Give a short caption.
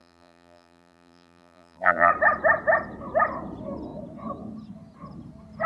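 A dog barking: a single bark.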